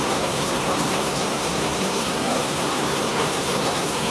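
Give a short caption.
Steady rain falling, a dense even patter that holds without lulls or changes.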